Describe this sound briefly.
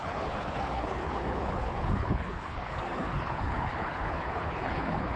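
City street traffic with wind noise on the microphone.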